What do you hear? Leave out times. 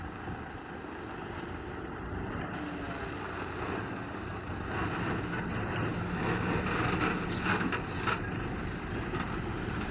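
Loaded dump truck's diesel engine running, growing steadily louder.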